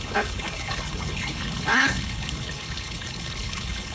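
Small rock waterfall trickling steadily into a garden pond, with short duck calls, a faint one just after the start and a louder one about halfway through.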